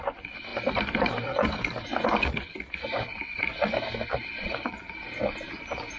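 Fat-tyre electric bike rattling over a rough trail: an irregular stream of knocks and clatters, several a second.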